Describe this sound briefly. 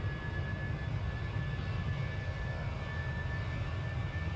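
Jet airliner engines running.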